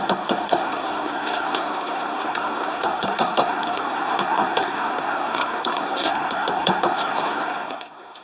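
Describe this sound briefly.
Great tits pecking and hammering at fat in a plastic mesh feeder and hopping on the perches.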